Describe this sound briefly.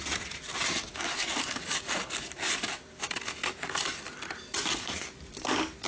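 Craft scissors snipping through red paper in short, irregular cuts, with paper rustling between them.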